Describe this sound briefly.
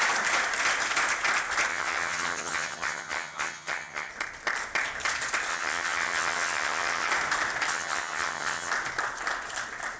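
Audience applauding: many people clapping together, starting all at once.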